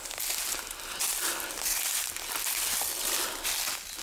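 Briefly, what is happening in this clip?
Footsteps crunching through dry leaf litter on a woodland floor, at a steady walking pace.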